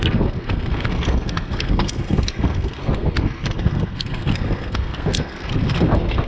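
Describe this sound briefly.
Mountain bike ridden at speed down a dirt trail: tyres crunching over the surface, the bike rattling with many sharp clicks, and wind buffeting the microphone.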